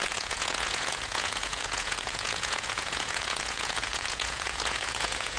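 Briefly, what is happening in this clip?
Steady rain falling on the water of an outdoor swimming pool and its wet paved deck: a dense, even hiss made of countless small drop impacts, with a faint low rumble underneath.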